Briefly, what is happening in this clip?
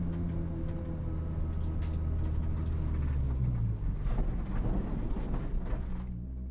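Honda rally car's engine heard from inside the stripped, caged cabin, running hard with rattles and knocks from the car.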